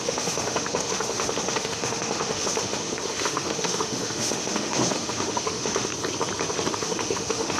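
Water at a rolling boil in a stainless steel steamer pot, bubbling with a dense run of rapid, irregular pops, under a steady high-pitched hiss.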